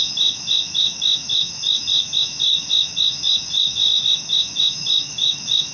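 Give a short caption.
Crickets chirping.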